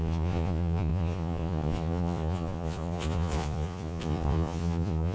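Car in motion heard from inside the cabin: a steady low rumble of engine and tyres on the road, with scattered small clicks and rattles.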